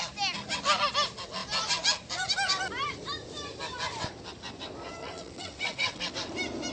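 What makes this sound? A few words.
goose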